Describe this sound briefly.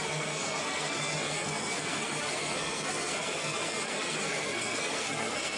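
Old metal-turning lathe running under power, its chuck spinning a threaded steel workpiece: a steady mechanical hum with a faint high tone.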